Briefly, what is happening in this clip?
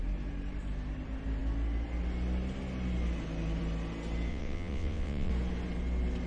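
Dennis Dart single-deck bus under way, its diesel engine running with a heavy low rumble and its pitch climbing and stepping through gear changes before settling. A high whine rises and falls with it at times.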